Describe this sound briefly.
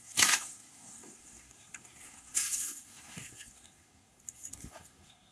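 Dry grass, twigs and leaves crunching and rustling underfoot as someone steps through hillside brush.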